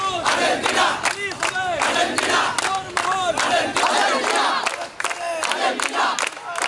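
A large crowd of young men chanting and shouting together, with many hands clapping along.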